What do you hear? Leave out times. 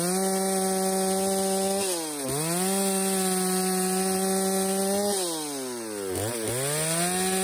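Stihl MS 381 two-stroke chainsaw running near full throttle while ripping a dry angico log lengthwise into boards.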